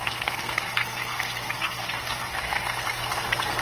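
Sakinalu, rings of rice-flour dough, sizzling as they deep-fry in hot oil in a steel pot: a steady hiss with many small crackling pops.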